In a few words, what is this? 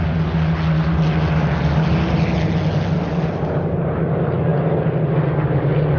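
aircraft engine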